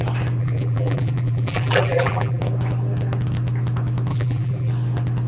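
A brief voice sound about one and a half seconds in, likely a woman calling a puppy, over a steady low hum and frequent faint clicks.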